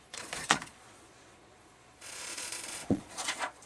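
Hands handling craft materials at a tabletop: a few soft clicks, a brief rustle a little after two seconds in, then a single knock about three seconds in.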